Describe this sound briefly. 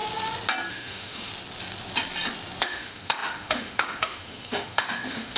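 Chopped onions and green chillies sizzling in oil in a stainless steel frying pan.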